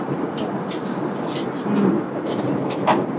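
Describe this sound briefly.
Steady cabin noise of a Boeing 787-8 airliner in cruise, an even rumble with no gaps. A few faint clicks from a metal spoon in a china dessert bowl sit on top of it.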